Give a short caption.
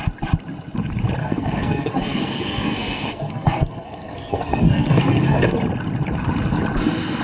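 Scuba diver breathing through a regulator underwater: a hissing inhalation.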